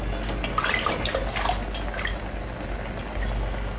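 Pot of beans boiling hard, bubbling, with a few splashes and drips between about a half and two seconds in as liquid runs off a spatula of beans held over the pot. A low steady hum runs underneath.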